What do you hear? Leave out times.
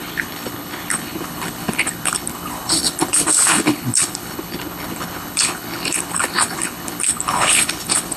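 Close-up eating sounds: biting and chewing meat off a baked turkey leg.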